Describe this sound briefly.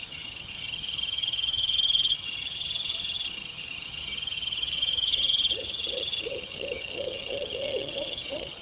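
Night insects calling.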